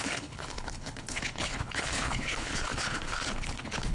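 Paper banknotes rustling and crinkling as hands handle a stack of bills and tuck them into a cash binder's plastic envelope pocket: an irregular run of soft papery ticks and rustles.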